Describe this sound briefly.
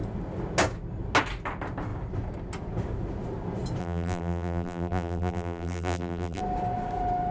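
Passenger train pulling into a station, heard from inside a carriage: a steady rumble of wheels on rail with occasional sharp clacks over rail joints.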